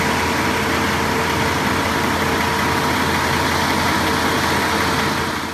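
Concrete boom pump truck's diesel engine running steadily under load, with a constant whine over the engine noise. It cuts off suddenly near the end.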